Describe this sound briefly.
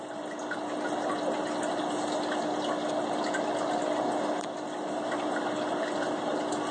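Aquarium water circulation running steadily: continuous splashing and bubbling water with a steady low hum.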